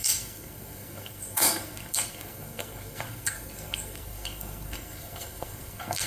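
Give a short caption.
Close-miked chewing and biting of a chicken lollipop, with short sharp mouth clicks scattered throughout.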